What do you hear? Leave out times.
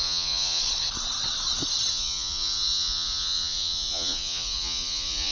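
Garden hose spray nozzle spraying a steady hiss of water onto a Siberian husky's paws, rinsing out Kool-Aid dye.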